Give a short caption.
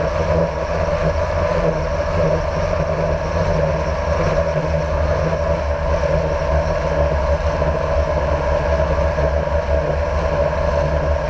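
Multirotor drone's electric motors and propellers humming steadily, heard from the camera carried on it.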